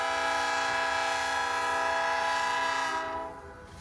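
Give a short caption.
Diesel freight locomotive air horn sounding the grade-crossing signal at close range: a long blast, a few short ones.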